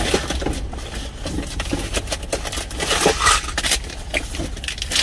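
Light rustling, clicks and taps of small things being handled and moved about, with one sharper click about three seconds in, over a low steady hum.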